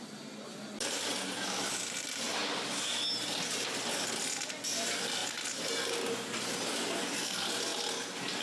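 About half a second in, the sound changes to steady workroom noise. Oyster shells clink and scrape against each other and against a shucking knife as oysters are opened by hand.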